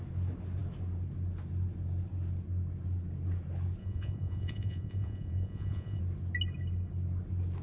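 Steady low engine rumble, pulsing evenly a few times a second, with scattered faint clicks and a brief high squeak about six and a half seconds in.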